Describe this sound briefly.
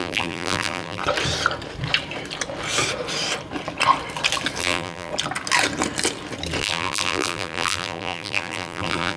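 Two people eating fuchka (pani puri) fast: the crisp fried puri shells crackle and crunch as they are bitten and chewed, with wet chewing of the sour-water filling, in quick irregular crackles.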